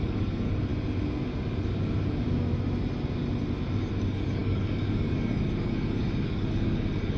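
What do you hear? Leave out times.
John Deere 4055 tractor's six-cylinder diesel engine running steadily under load, heard from inside the cab, with a PTO-driven New Holland forage chopper running behind it as it chops wheat straw. The drone holds an even, deep hum with no changes in speed.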